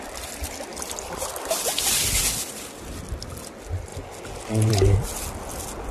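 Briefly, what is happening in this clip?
Shallow stream water trickling and sloshing as fish are picked out of it by hand.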